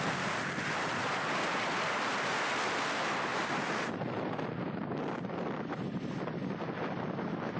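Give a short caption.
Wind buffeting the microphone of a moving two-wheeler.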